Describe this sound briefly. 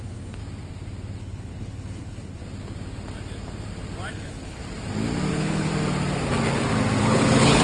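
Off-road Jeep engines idling.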